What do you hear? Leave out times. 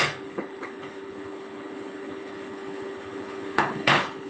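Pieces of a hard soap dish knocked and clattered together as they are handled and set down.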